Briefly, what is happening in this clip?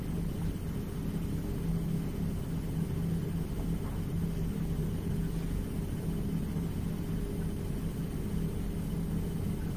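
Steady low hum and rumble.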